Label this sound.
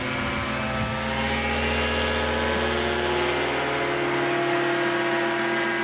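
paramotor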